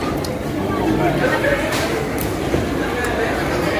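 Indistinct voices talking in the background at a busy eating place, with a few light clinks of a spoon and fork against a plate.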